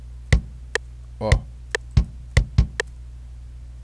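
Kick drum sample from FL Studio's FPC rock kit (the bassier 'Kick 2') sounding as single short hits, about five in all, each triggered as a note is clicked into the piano roll. A few lighter clicks fall between the hits, over a steady low hum.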